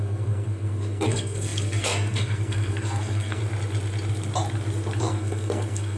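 Masala-coated prawns dropped into hot oil, sizzling and crackling as they start to deep-fry. Two louder sharp sounds come about one and one and a half seconds in, over a steady low hum.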